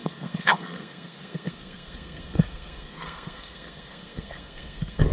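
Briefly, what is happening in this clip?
Bernese mountain dog × Great Pyrenees puppies wrestling and scuffling in play, with a few short yips and whimpers.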